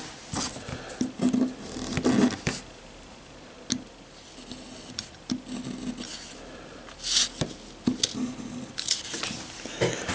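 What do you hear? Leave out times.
Online calligraphy fountain pen's 1.1 mm steel nib scratching across paper as letters are written: short, irregular scratchy strokes with brief pauses between them.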